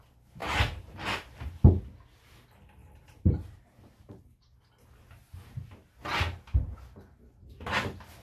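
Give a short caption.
Water splashing and dripping into a bathtub in several short bursts as hands squeeze the water out of a freshly rinsed dog's wet coat.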